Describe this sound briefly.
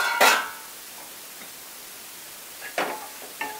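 A glass pan lid with a metal rim clinks and rattles as it is lifted off a metal cooking pan.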